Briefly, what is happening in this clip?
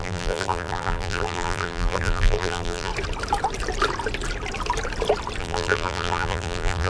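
Shallow canal water trickling steadily through a gap in a mud bank into a woven bamboo fish trap, with many small irregular splashes.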